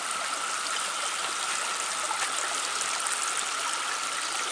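A small creek flowing, a steady, even rush of running water.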